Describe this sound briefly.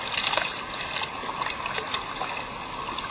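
Water lapping and trickling against a kayak hull, with scattered faint clicks.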